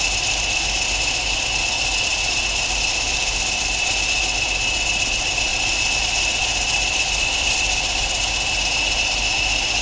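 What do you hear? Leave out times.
Pair of Class 20 diesel locomotives with English Electric eight-cylinder engines idling at a standstill, with a steady high whistle over the engine note.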